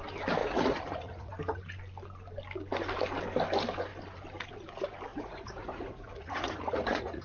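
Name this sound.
sea waves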